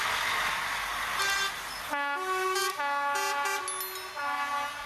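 Truck air horns sounding a multi-tone chord in about five short blasts in quick succession, starting about two seconds in, after a stretch of lorry engine and road noise.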